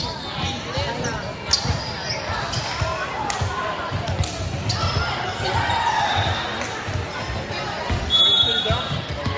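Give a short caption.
Echoing sports-hall din: volleyballs repeatedly struck and bouncing on the hardwood floor amid the voices of players and spectators, with short high squeaks now and then.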